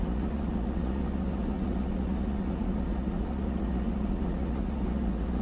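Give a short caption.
An engine running steadily at one unchanging speed: a constant low hum with no revving or changes in pitch.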